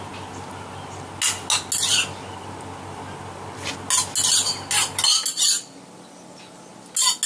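Ladle clinking against a bowl and wok as thick gravy is spooned over noodles: a few short clinks in small clusters. A faint low hum underneath cuts off about four and a half seconds in.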